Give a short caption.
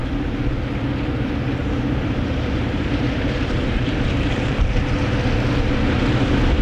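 Diesel locomotives of an approaching freight train, their engines' drone growing steadily louder as they near.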